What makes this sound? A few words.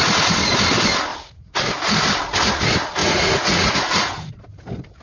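grinder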